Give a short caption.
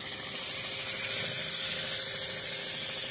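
Richpeace automatic non-stop sewing machine running continuously, its needle head stitching quilting lines through a padded furniture panel.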